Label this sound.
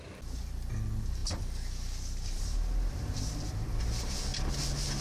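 off-road vehicle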